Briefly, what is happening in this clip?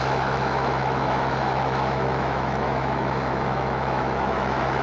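Agusta A109 K2 rescue helicopter running on the ground: its twin turboshaft engines and turning rotor make a loud, steady whine and rush that holds an even level.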